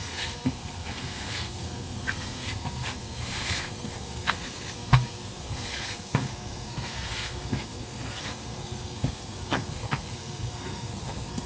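Bread dough being kneaded by hand on a floured cutting mat: irregular soft thumps and knocks as the dough is pushed down and turned, with a sharper knock about five seconds in. A faint steady hum runs underneath.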